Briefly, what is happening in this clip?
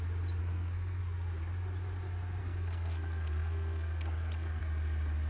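Diesel engine of heavy earthmoving machinery running steadily, with a strong low hum.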